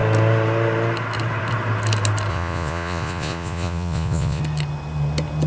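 Small sharp clicks and ticks of a hand tool working the screws of a small-engine carburetor as they are tightened down, over a steady low hum.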